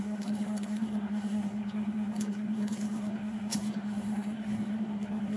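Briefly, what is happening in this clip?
Broad-nibbed calligraphy pen scratching faintly across paper as it lays down an ink stroke.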